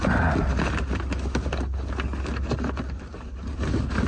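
Cardboard and paper rustling and scraping, with small irregular knocks, as a gloved hand rummages through the contents of a cardboard box, with a crinkly burst at the start.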